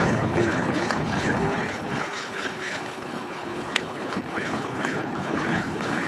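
Birds calling over and over, a few short calls a second, over a low rumble that fades out about two seconds in. A single sharp click comes about three and a half seconds in.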